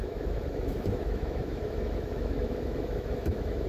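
A car idling while stopped, heard from inside its cabin as a steady low hum, with one sharp click about three and a half seconds in.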